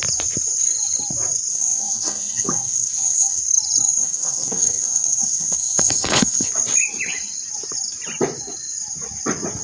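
Steady high-pitched insect chorus. Scattered soft rustles and knocks of movement over the ground, with one sharper, louder knock about six seconds in.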